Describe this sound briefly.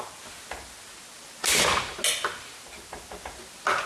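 Flathead screwdriver prying at the plastic clips that hold the xenon ballast to a Tesla Model S headlight housing: scattered plastic clicks and knocks.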